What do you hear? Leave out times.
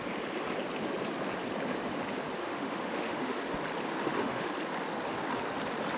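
Shallow stream running over a riffle, a steady rushing wash of water.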